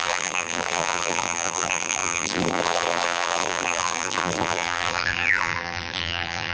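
Macaques leaping into a river and swimming: several splashes, the biggest a longer rushing splash about two seconds in, over a thin steady high whine. About five seconds in comes a single falling bird call, with faint bird calls after it.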